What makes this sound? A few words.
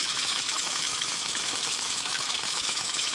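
paintball gun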